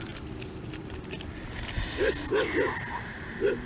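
Plastic clicking and rustling as a crankbait in its plastic blister package is handled over an open plastic tackle box, with a brief crinkling rush about halfway through. A few short faint calls sound in the second half.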